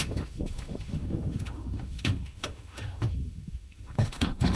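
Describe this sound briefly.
Splashing and repeated knocks as a redfish is landed at the side of a boat and put in the fish box.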